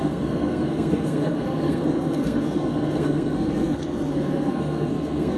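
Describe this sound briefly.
Steady low cabin noise of a Boeing 737's jet engines and airflow at taxi power, heard from inside the passenger cabin.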